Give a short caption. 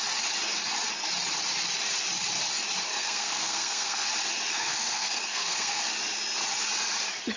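Handheld immersion blender with a whisk attachment, whisking liquid batter in a tall plastic beaker: the motor runs steadily.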